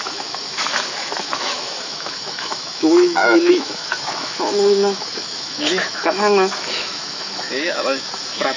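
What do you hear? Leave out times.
Insects droning in a steady high pitch.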